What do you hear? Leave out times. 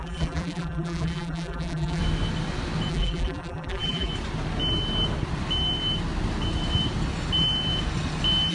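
A MAN tanker truck reversing.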